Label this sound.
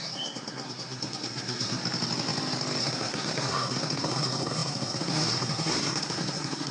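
scooter engine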